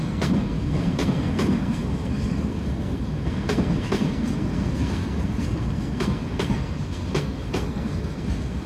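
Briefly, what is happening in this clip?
A train rolling slowly over rail joints.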